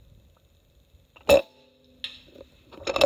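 A Umarex Gauntlet PCP air rifle fires once, a single sharp crack about one and a half seconds in, with a fainter knock under a second later. Near the end come a quick run of clicks and rattles from the rifle being handled.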